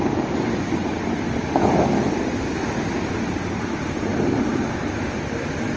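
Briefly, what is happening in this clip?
Water jets of the Dubai Fountain rushing and splashing in a steady noisy wash.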